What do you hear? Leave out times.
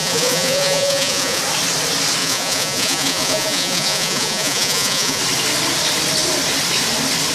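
Steady rush of running water pouring into the tub that holds newly imported koi while they are acclimatised.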